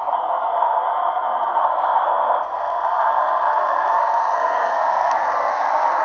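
Märklin ALCO PA-1 model diesel locomotive pulling a freight train along Märklin M-track: a steady whirring rattle of the motor and wheels on the metal track. It grows louder over the first half-second as the train gets under way, then runs steadily.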